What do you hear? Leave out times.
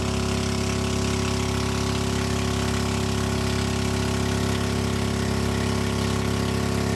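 Small boat engine running steadily, loud and close.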